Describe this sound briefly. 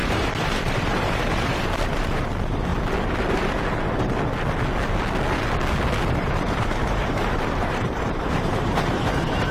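Timber Wolf wooden roller coaster train running fast along its wooden track, with heavy wind buffeting the microphone.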